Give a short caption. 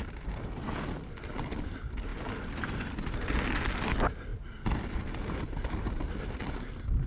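Full-suspension mountain bike (Norco Fluid on Maxxis Assegai tyres) riding fast down a dirt singletrack: tyres rolling and crunching over dirt and stones, wind buffeting the microphone, and frequent sharp knocks and rattles as the bike hits bumps.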